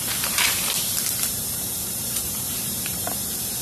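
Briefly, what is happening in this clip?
Thin Bible pages being turned by hand.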